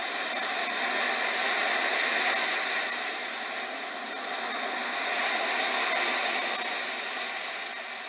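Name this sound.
noise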